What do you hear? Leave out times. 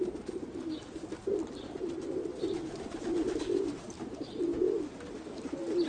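Domestic pigeons cooing, low warbling coos following one another with hardly a break.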